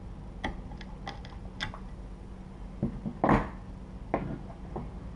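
Light clicks and knocks of small hard parts and hand tools being handled during printer assembly. There are about seven irregular taps, the loudest about three seconds in.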